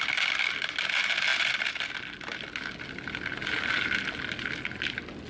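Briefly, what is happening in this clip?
Dry dog kibble poured from a plastic bag into a plastic bowl, the pellets rattling and clattering against the bowl, with the bag crinkling.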